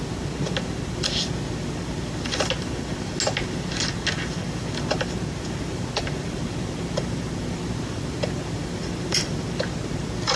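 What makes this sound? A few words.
clicks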